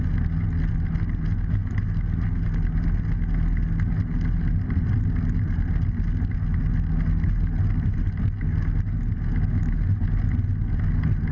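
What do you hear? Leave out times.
Steady low rumble of wind and road noise on a bicycle-mounted camera while riding along a road.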